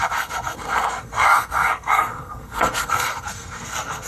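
Tip of a green-capped liquid glue bottle rubbing and scraping across designer series paper as glue is drawn on, a string of soft swishes, with one sharp tap a little under three seconds in.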